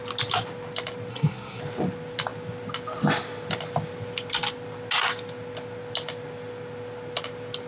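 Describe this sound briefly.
Computer keyboard being typed on.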